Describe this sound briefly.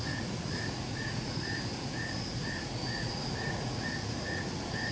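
Insect chorus.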